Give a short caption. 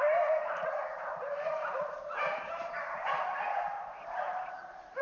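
A pack of rabbit hounds baying in overlapping, drawn-out calls, several dogs giving voice at once as they run a swamp rabbit.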